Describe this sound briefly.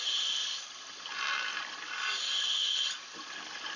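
Underwater.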